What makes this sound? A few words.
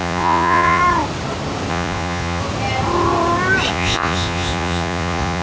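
cat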